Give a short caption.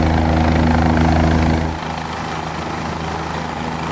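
OH-58D Kiowa Warrior helicopter flying in to land, its rotor and turbine engine making a steady, loud, even drone that slowly grows louder as it nears.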